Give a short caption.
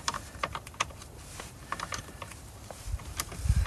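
Irregular metallic clicks and clinks of hand tools as a car battery is being fitted.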